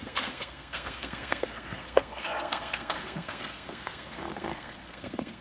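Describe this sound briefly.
Camera handling noise and footsteps as a handheld camera is picked up and carried through a motorhome interior.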